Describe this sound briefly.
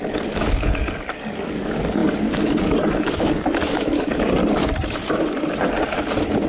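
Riding noise of a Giant Reign E+ electric mountain bike on a dirt forest trail: a steady rush of tyres rolling and wind, with frequent short clicks and rattles as the bike jolts over bumps.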